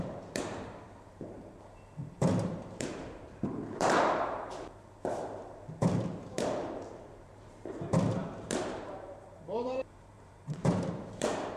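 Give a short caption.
Cricket balls knocking in an indoor net.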